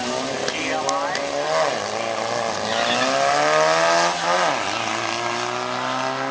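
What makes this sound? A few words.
race car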